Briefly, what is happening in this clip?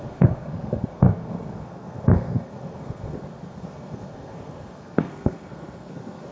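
Aerial firework shells bursting.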